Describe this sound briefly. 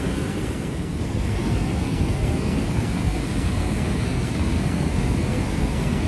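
River water pouring steadily over a stone weir, a constant rushing that sits mostly low in pitch.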